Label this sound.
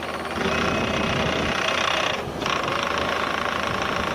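excavator engine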